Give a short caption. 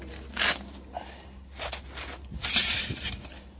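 Metal plates of a Bushcraft Essentials Bushbox LF folding stove clinking and scraping as it is unfolded and its panels slotted together by hand: a run of sharp, irregular metallic clicks and clinks.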